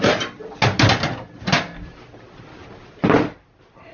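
Optical drive sliding out of the metal drive cage of an HP Compaq 8200 Elite tower: several clunks, clicks and scrapes in the first two seconds, then one more knock a little after three seconds.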